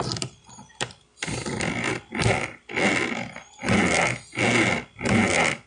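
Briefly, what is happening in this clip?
Steel snare cable being worked back and forth against a nail: a few light clicks.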